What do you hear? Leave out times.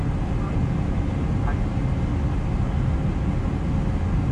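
Steady cockpit hum of an Airbus A320 standing at the gate with its engines not yet started.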